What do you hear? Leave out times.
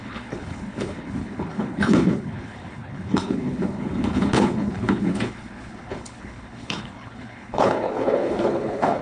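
Irregular knocks, clicks and rattles as a kitten paws at golf balls and the plastic hole cup of an indoor putting mat, with a few short bouts of scuffling on the mat.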